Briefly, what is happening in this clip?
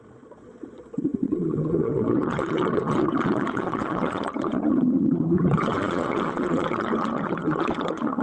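Scuba divers' exhaled air bubbling loudly from their regulators underwater, in long surges with two short lulls.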